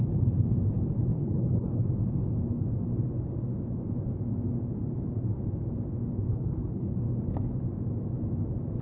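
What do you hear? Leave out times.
Steady low rumble of road and engine noise inside a moving car's cabin at moderate speed.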